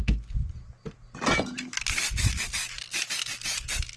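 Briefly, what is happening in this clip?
Rapid dabbing and rubbing strokes of a crumpled rag or sponge against a spray-painted board, texturing foliage and cloud.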